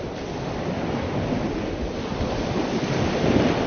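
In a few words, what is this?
waves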